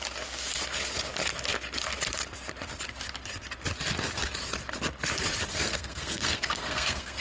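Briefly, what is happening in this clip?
A paper bag being crinkled and crumpled by hand: a continuous dense crackling with many sharper crackles.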